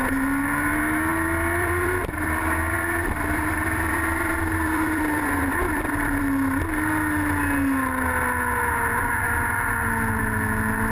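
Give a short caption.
Racing sidecar's motorcycle engine running hard at speed, its note climbing steadily and dropping sharply at each gear change, several times over.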